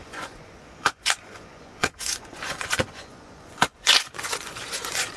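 A large curved knife chopping into a wooden log and splitting it into kindling: a handful of sharp, irregular chops, the wood cracking and splintering after some of them.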